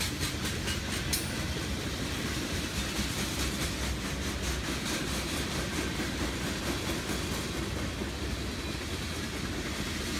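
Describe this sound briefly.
Freight cars of a long mixed freight train rolling past close by: a steady rumble of steel wheels on rail with clickety-clack over the rail joints.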